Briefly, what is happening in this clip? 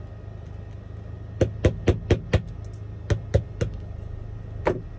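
Small hammer tapping a metal pick to chip laser-loosened back glass off an iPhone 11.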